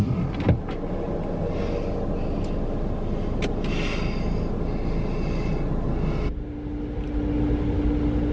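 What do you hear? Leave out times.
Car running, a steady low rumble heard from inside the cabin.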